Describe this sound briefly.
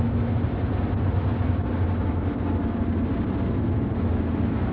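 Three Union Pacific GE U50C diesel-electric locomotives running together, pulling a freight train.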